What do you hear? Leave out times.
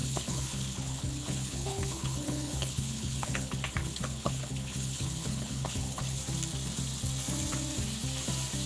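Sliced sausages, onion, tomato and bell peppers sizzling as they are stir-fried in a nonstick pan, with a wooden spatula scraping and tapping against the pan now and then. A steady low hum runs underneath.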